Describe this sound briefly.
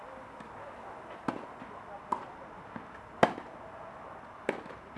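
Tennis balls struck by rackets and bouncing during a rally.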